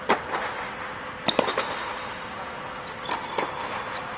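Tennis ball struck by rackets and bouncing on an indoor hard court during a baseline rally: sharp pops about every one to two seconds, some in quick pairs, over a steady hall hum. A short high squeak sounds about three seconds in.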